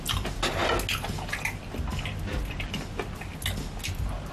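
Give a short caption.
Close-miked wet eating sounds.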